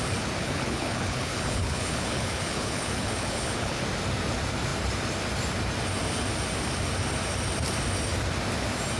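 Steady, even rushing noise with no distinct events, and a faint thin high tone that comes and goes twice.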